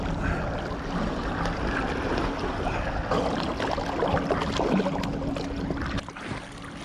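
Sea water lapping and sloshing close against a camera at the surface, with a few irregular paddle splashes from a stand-up paddleboard, over a faint steady low hum.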